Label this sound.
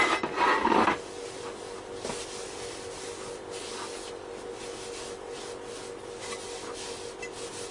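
paper towel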